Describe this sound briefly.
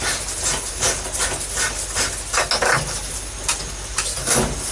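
Adjustable wrench clinking and scraping against a metal valve fitting on a water pipe as it is turned, in scattered sharp clicks.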